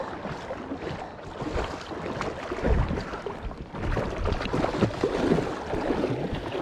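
River water splashing and rushing, with irregular splashes from a hooked red salmon thrashing at the surface.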